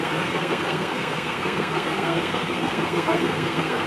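Steady machine hum with no distinct events.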